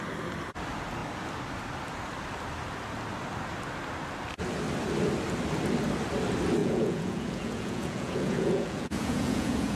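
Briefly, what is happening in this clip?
Rushing water of a swollen, fast-flowing stream and weir.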